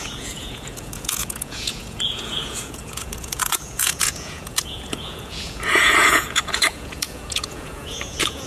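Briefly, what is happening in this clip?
Someone eating cooked king crab legs: scattered sharp cracks and crunches of shell, with wet biting and sucking of the meat.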